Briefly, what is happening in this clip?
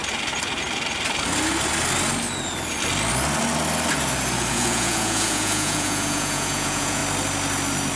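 Diesel engine of a loaded, flat-bottomed mud sled working hard in sticky paddy mud.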